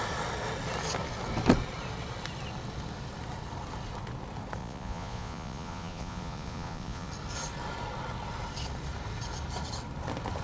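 Radio-controlled crawler truck (BoomRacing short-wheelbase build) crawling over concrete steps: low drivetrain and tyre noise on the concrete, with one sharp knock a little under one and a half seconds in.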